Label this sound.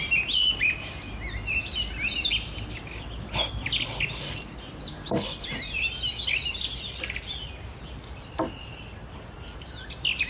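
rooster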